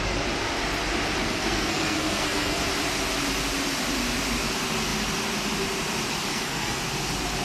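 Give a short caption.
Paris Metro Line 1 rubber-tyred MP 05 driverless train running into the platform with a steady rushing noise and faint whines that glide in pitch.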